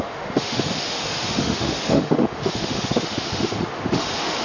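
R42 subway train rolling slowly along the platform, its wheels clattering and rumbling on the rails. A loud hiss cuts in and out three times.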